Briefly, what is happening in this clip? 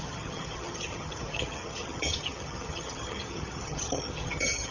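Metal forks and spoons clinking against a ceramic plate while spaghetti is eaten from it: a few scattered sharp clinks.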